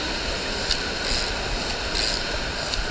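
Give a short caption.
Rushing river water as a steady hiss.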